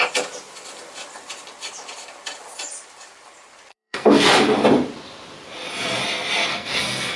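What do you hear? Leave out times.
A wooden block and an aluminium track saw guide rail being handled and fitted together on a workbench.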